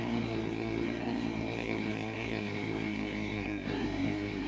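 Snow bike's engine running under a steady throttle while riding through snow, its pitch wavering slightly up and down.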